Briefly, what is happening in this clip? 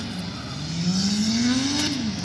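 Nissan S14 drift car's engine revving up and down again and again as it drifts through the corners.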